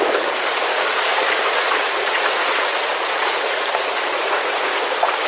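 Steady, quiet outdoor background hiss with a few faint light ticks scattered through it.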